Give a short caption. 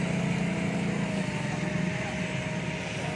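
Radio-controlled model boat motor running at speed on the water.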